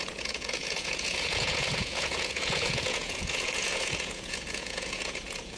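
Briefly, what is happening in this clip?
Footsteps and handling noise from walking with a handheld phone.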